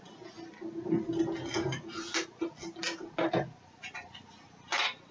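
Paper being handled and pressed on a craft work surface: scattered light taps and rustles, with a few short scraping strokes, the sharpest near the end.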